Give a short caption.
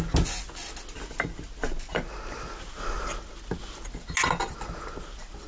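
Handling noises of a BMW M52 single VANOS piston and housing being worked together by hand on a wooden workbench: small clicks, knocks and rubbing.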